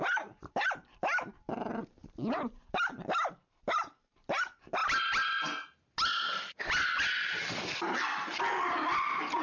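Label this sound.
dog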